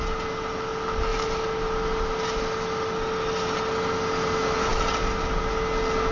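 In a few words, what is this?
asphalt paver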